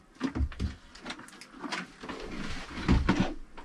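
Clicks, knocks and rustling from plugging a USB lead into a cigarette-lighter socket adapter and handling the fittings around it, with the loudest knock about two and a half seconds in.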